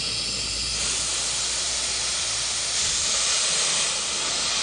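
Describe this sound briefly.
Compressed air hissing out of the bleed valve of a 4000 psi (300 bar) electric PCP air compressor as the valve knob is opened, bleeding off the pressure.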